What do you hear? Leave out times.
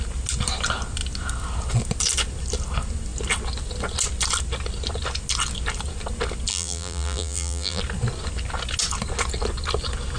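A person chewing a mouthful of spicy instant ramen noodles close to the microphone.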